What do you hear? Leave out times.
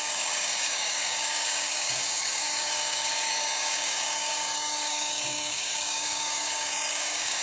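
CNC router spindle running steadily, its bit cutting a carved floral relief into an MDF panel. A steady whine runs throughout.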